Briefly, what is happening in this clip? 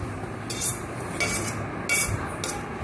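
Perforated stainless-steel spoon scraping and clinking against stainless-steel bowls as rice is scraped from one bowl into another and stirred.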